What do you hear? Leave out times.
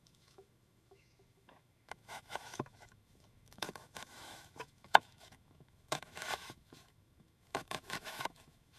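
Kitchen knife slicing through a peeled onion onto a wooden board.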